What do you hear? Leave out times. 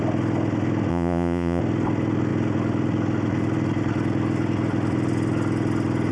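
1965 Harley-Davidson XLCH Sportster's air-cooled Ironhead V-twin running steadily with its exhaust note.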